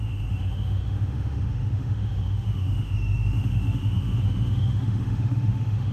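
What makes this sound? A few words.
car engine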